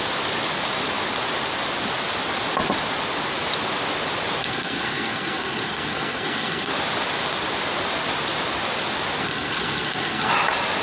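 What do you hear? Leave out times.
Steady hiss of rain.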